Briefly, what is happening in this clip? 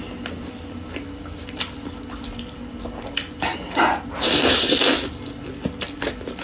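Close-miked eating of a braised duck leg in thick sauce: wet biting, chewing, lip smacking and sucking meat off the bone, with many sharp mouth clicks.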